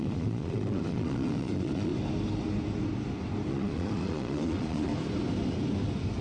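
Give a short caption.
Freight train of container and curtain-sided wagons rolling past close by: a steady, loud rumble of wheels on rail with occasional faint clicks.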